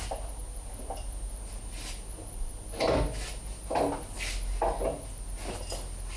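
Knocks and clunks from hand work on parts and tools in a car's engine bay, over a steady low hum. Three louder knocks come about a second apart around the middle, the first the loudest.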